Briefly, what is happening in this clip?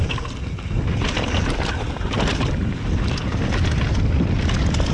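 Wind rumbling over a helmet camera's microphone as a mountain bike rolls down a dirt singletrack, with frequent sharp knocks and rattles from the bike and tyres over the bumps.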